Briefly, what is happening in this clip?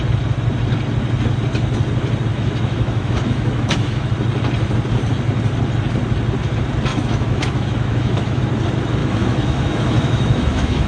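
Class 73 electro-diesel locomotive running on its diesel engine, heard from the cab side window.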